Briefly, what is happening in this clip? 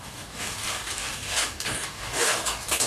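Irregular rustling and hissing, with a few knocks, as a steam-softened wooden boat runner is taken out of its steamer and handled; steam escapes as it comes out.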